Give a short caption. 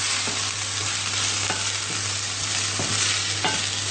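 Chopped onions sizzling in an oiled skillet while a wooden spatula stirs them, with a few light scrapes against the pan.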